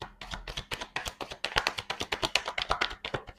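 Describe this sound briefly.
A deck of Baralho Cigano oracle cards being shuffled by hand.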